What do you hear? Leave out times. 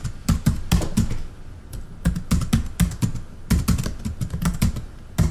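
Manual typewriter typing: an irregular run of key strikes clacking against the paper.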